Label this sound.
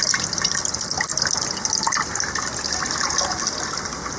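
pouring liquid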